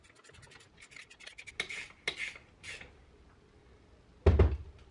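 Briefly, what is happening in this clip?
Metal parts and a spanner being handled as the top nut of an air-bag coilover is tightened.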